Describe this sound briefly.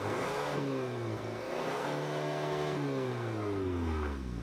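Car engine revved up and down over and over.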